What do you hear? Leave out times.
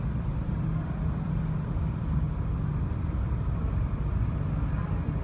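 Steady low rumble with no breaks, with a faint hum above it.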